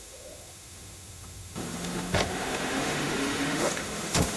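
Car passenger door opening, suddenly letting in street noise and the low steady hum of a bus engine close behind. A knock about half a second later and a louder thump near the end come as a passenger climbs into the seat.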